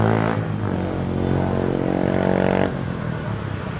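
Motorbike traffic on a street with a long, steady droning blast. The blast breaks off just under a second in, starts again, and stops about three seconds in.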